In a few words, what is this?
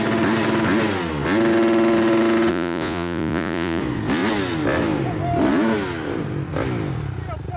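dirt bike engine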